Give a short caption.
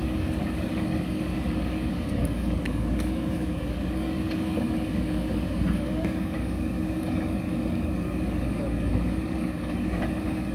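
JCB backhoe loader's diesel engine running steadily, a low, even drone, while the backhoe arm works against a concrete bridge slab.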